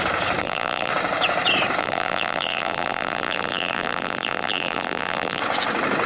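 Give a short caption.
Tractor running steadily while it ploughs.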